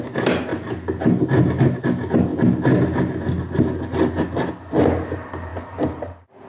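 Hand scraper scraping softened old paint off a wooden window frame in short, irregular strokes. The paint has been loosened with paint remover. The scraping cuts off near the end, leaving a faint steady hum.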